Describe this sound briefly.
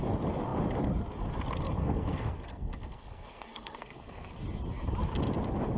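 Mountain bike riding fast down a dirt trail: knobby tyres rolling over packed dirt and the bike rattling over the bumps, heard as a loud rumbling noise that swells and eases, dropping off briefly a few times.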